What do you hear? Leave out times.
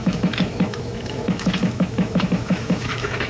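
A small handheld device, seemingly a pocket tape recorder, being handled and fiddled with.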